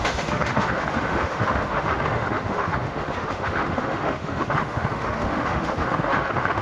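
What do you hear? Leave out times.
Suburban EMU local train running along the track: a steady rushing rail noise with scattered clicks of the wheels over rail joints.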